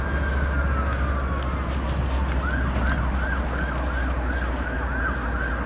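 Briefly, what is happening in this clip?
Emergency vehicle siren switching between a slow rising-and-falling wail and a fast repeated yelp, over a steady low train rumble.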